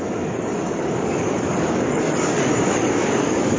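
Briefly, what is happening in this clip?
Freight train of tank wagons passing close by.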